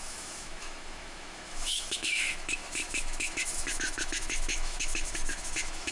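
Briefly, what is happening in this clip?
A man whistling softly and breathily: short high notes and falling glides. Under the whistling come quick clicks and the scratch of a stylus on a graphics tablet and keyboard keys.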